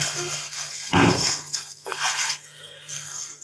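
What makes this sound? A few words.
kitchen utensils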